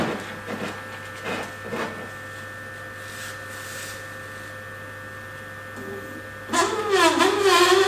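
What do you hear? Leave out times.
Stepper motors of a 3D-printed six-axis robot arm running in several short moves, over a steady electrical hum and whine.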